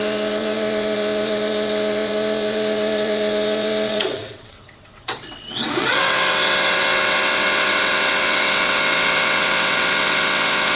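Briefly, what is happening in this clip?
Spur-gear brushless electric fuel pump (3.5 gallon-per-minute) running on a flow test bench at free flow with no pressure applied, a steady whine.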